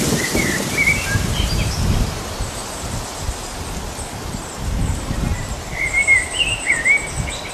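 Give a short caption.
Wild birds singing and calling outdoors in short chirping phrases, with a thin high trill running alongside.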